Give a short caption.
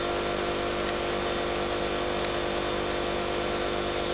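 Steady hum of running aquarium equipment, chiefly the filter pump moving water.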